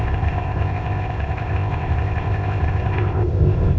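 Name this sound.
car exhaust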